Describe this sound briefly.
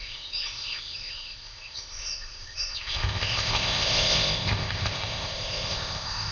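Wild birds chirping and calling over forest ambience, in several spliced stretches that change abruptly a few times.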